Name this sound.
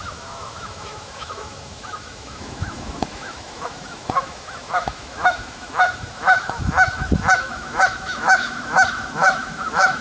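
goose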